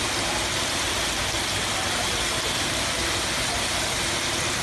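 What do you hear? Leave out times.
Steady rushing and bubbling of water in aerated live-seafood tanks.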